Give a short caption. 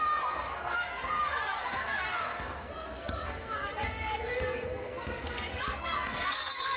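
Basketball being dribbled on a gym's hardwood floor during a game, amid the shouts and voices of players and spectators.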